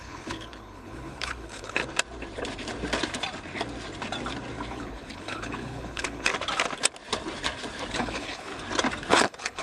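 Cabin sound of a 1999 Subaru Forester's 2.5-litre flat-four driving a rough dirt trail: a low engine drone under steady body rattles and knocks from the bumps, with sharper knocks about six and a half and nine and a half seconds in. The engine won't idle and is only just being kept running, which the driver puts down to the ignition coil.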